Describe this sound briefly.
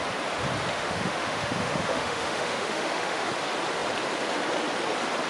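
The Little Firehole River rushing over rocks.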